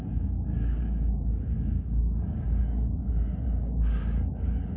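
A person breathing heavily and fast close to the phone's microphone, a breath roughly every three-quarters of a second, over a steady low rumble.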